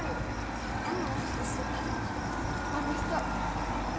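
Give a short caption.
A coach bus engine running with a steady low rumble, with people's voices faintly in the background.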